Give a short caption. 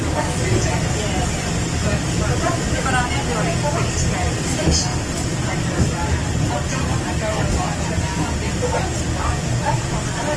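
Steady low rumble of the Peak Tram funicular car running along its rails, heard from inside the car, with other passengers talking in the background.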